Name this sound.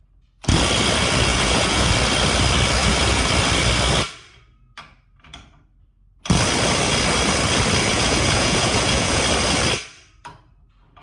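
impact wrench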